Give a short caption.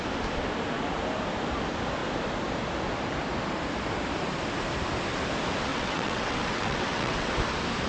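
Steady, even roar of Jog Falls, a large waterfall dropping into its gorge.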